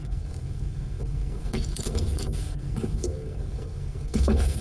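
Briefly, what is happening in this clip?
Light handling sounds: lining fabric rustling as it is turned over, and a clear plastic ruler and marking pen knocking and scraping on a cutting mat in scattered short clicks.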